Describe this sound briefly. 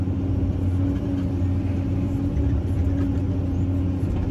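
CAT 320C excavator's six-cylinder diesel engine running steadily under load, with a steady hydraulic pump whine on top, heard from inside the cab as the machine swings and digs.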